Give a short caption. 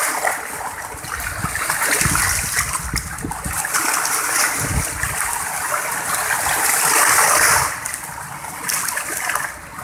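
Choppy, wind-driven sea water sloshing and splashing, swelling and easing in surges.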